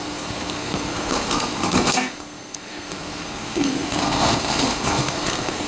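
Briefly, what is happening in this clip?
Stanley knife slicing through packing tape and cardboard on a box top, with irregular scratches and sharp clicks as the blade and hands work along the seams.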